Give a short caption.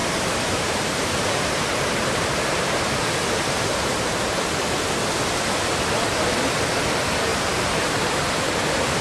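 Waterfall and fast-flowing stream rushing steadily, an even wash of water noise with no breaks.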